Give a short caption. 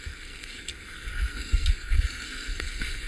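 Skis scraping and hissing over packed snow on a downhill run.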